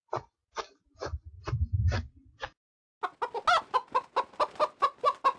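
Chicken clucking: a few spaced single clucks, then a fast, even run of clucks about six a second from about two and a half seconds in.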